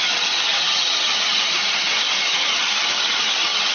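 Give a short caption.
Steam locomotive letting off steam.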